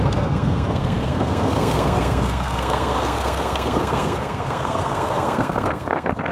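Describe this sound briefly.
Car driving on a rough gravel road: wind noise on the microphone over a steady low road rumble.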